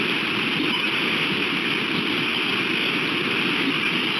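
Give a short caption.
Steady rush of running water from a stream.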